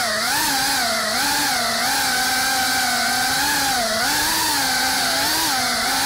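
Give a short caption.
FPV quadcopter's brushless motors and propellers whining, heard from the onboard camera, the pitch rising and falling constantly with the throttle. The sound drops out briefly a few times as the throttle is chopped.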